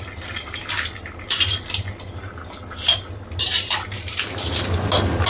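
Metal spatula scraping and knocking against a stainless steel wok as shell-on crabs, clams and prawns are stirred and turned, in irregular clinks and scrapes.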